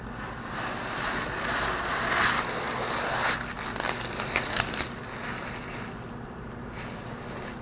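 Clear protective plastic film being peeled off the face of a 100W folding monocrystalline solar panel: a long crackling, tearing hiss that starts about half a second in, grows louder, and ends in a few sharp crackles about halfway through, over a steady low hum.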